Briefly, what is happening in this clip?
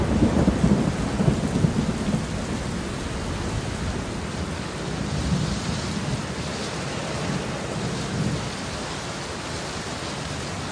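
Thunderstorm.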